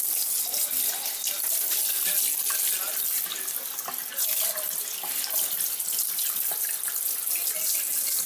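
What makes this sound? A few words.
sink sprayer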